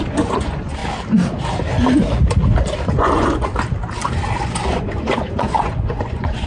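Two Labrador retrievers eating watermelon slices: wet chewing, smacking and slurping, with irregular crunches and clicks of the rind.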